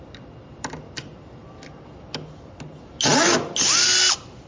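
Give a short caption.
Cordless drill/driver running in four short bursts as it unscrews the screws of the cabinet's rear cover, with small clicks between the runs.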